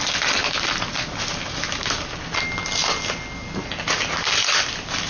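Crinkly plastic wrapper being torn open and crumpled by hand: an irregular run of sharp crackles and rustles.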